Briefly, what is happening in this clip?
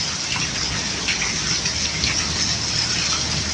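Heavy hail and rain pouring down, a dense steady hiss dotted with many sharp ticks of hailstones striking.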